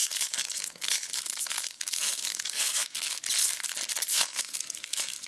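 Foil wrapper of a trading-card pack being torn open and crumpled by hand, a dense crackling that stops near the end.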